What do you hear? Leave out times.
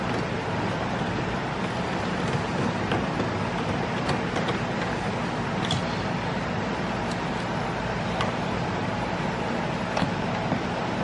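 Hand screwdriver driving T20 Torx screws into a car's rear door trim panel.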